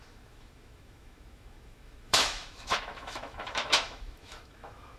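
Aluminium foil lid on a foil pan crinkling, with a few sharp crackles and snaps as a thermometer probe is pushed through it. The crackling starts a little over two seconds in, loudest at first.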